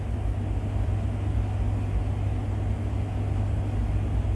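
A steady low background hum, even throughout, with no distinct foreground sound.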